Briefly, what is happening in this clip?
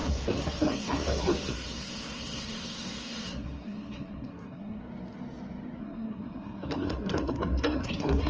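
Bosch front-loading washing machine in its wash cycle: the drum turning, laundry sloshing and splashing through soapy water.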